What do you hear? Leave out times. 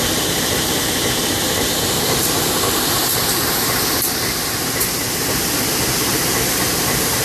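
CC203 diesel-electric locomotive idling while it waits to depart: a steady, deep engine rumble ("deru") with no change in pace.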